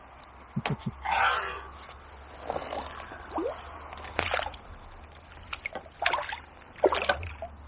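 A hooked bream splashing and swirling at the water's surface in short bursts, about half a dozen times, as it is drawn in on a pole.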